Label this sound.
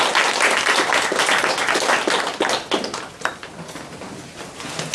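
applause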